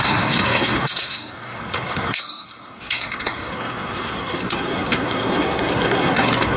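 Crucible tongs clinking and knocking against the crucible and furnace as they are handled, with one sharp click about two seconds in.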